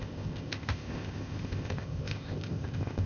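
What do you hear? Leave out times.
A car's engine and road noise heard from inside the cabin while driving, a steady low hum with scattered light clicks.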